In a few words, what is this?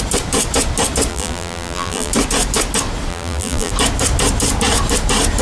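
pastel pencil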